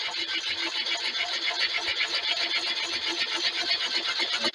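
Homemade alpha-type Stirling engine running at about 200 RPM against a bicycle-brake pony brake, a steady fast mechanical clatter of several beats a second. The sound dips briefly near the end.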